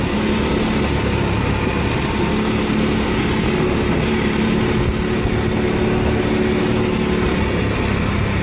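Segway Snarler AT6L ATV's 570cc engine running at a steady speed while the quad is under way.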